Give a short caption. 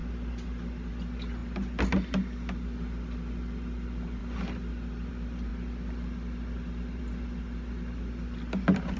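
Air conditioner's steady low hum.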